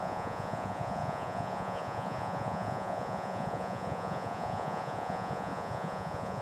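Distant Federal Signal outdoor warning sirens sounding the alert signal: several long, steady tones at slightly different pitches that drift slowly up and down, over a steady background hiss.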